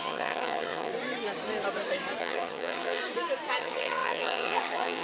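Crowd chatter: many voices talking and calling over one another continuously, with no single voice standing out.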